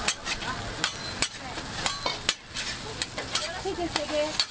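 Eggs and ham frying on a flat steel griddle, a steady sizzle, with sharp, irregular clicks and scrapes of a metal spatula against the griddle and the egg ring molds as eggs are lifted and flipped.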